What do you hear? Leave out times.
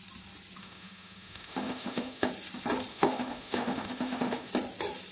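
Chopped onions sizzling in hot coconut oil in a kadai.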